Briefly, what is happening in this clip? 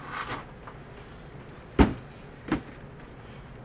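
Hollow knocks and thuds from sealed cardboard mini-helmet boxes being handled and set down on a table.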